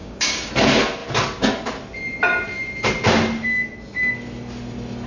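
Microwave oven being set going: the door clatters open and shut, a few keypad beeps sound, then the oven starts running with a steady low hum, heating a bowl of butter to melt it.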